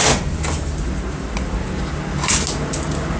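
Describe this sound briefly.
Small metal drill parts and hand tools clicking and knocking against a metal workbench and each other as an old Hitachi electric drill is taken apart by hand. There are many separate sharp clicks.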